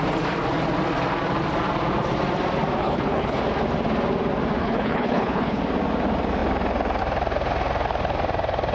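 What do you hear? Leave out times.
Bell Boeing MV-22 Osprey tiltrotor's proprotors and Rolls-Royce turboshaft engines running with a loud, steady drone whose pitch drifts slowly.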